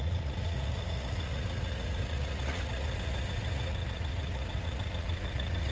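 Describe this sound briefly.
A 1969 Ford Capri 1600 XL's four-cylinder engine ticking over at a steady idle, a low, even hum.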